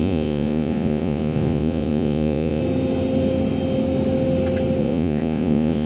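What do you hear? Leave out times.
Volvo excavator's diesel engine running steadily as the boom and bucket move, with steady humming tones that swell and fade.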